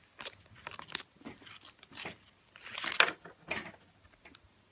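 Trading cards being slid and flicked through by hand, a series of short papery swishes and rustles, the loudest about three seconds in.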